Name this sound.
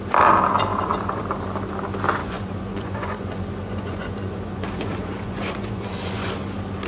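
drill press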